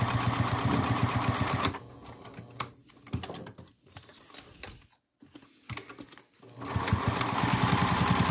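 Juki DU-1181N industrial walking-foot sewing machine stitching a seam in two runs of about two to three seconds each, a rapid even chatter of stitches. Between the runs there is a pause of about five seconds with only light handling clicks while the fabric is turned.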